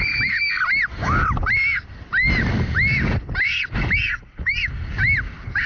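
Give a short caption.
Two young riders on a Slingshot reverse-bungee ride screaming and yelling, with wind rumbling over the ride's on-board microphone.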